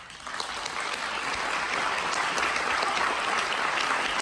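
Audience applauding in a hall. The clapping starts at once, builds within the first second, then holds steady.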